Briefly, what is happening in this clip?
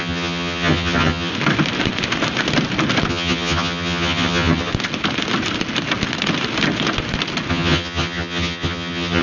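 Heavy rain hitting a car's windshield and roof, heard from inside the cabin: a dense, steady patter of drops.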